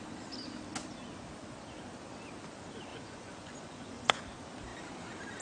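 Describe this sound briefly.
A golf club striking the ball on a short chip shot from the rough.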